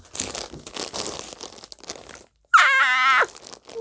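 Clear plastic bags holding yarn cakes crinkling and crackling as they are handled. About three seconds in comes a brief, loud, wavering high-pitched vocal squeal.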